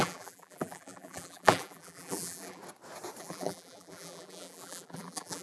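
Cardboard packing box being pulled open and handled: flaps rubbing, scraping and crinkling, with two sharp knocks about a second and a half apart.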